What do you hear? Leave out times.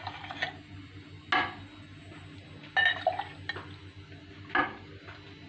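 Glass jars, metal lids and a ladle in a pot clinking and knocking as hot grape juice is jarred.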